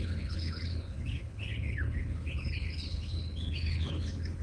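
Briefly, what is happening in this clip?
Birds chirping and calling with many short, high notes, some sweeping downward, over a faint low steady rumble.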